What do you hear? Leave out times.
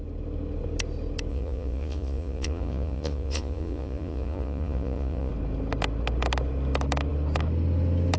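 1997 Dodge Ram's 5.9 Cummins inline-six turbodiesel heard from inside the cab while driving off. The engine drone climbs under acceleration and drops back a couple of times. Many sharp clicks and rattles from the cab sit over the drone.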